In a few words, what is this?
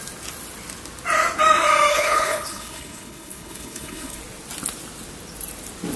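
rooster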